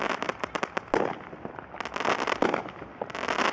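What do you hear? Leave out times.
Consumer fireworks: a long irregular string of sharp pops and crackles from firecrackers and small aerial bursts, over the hiss of spark-spraying ground fountains.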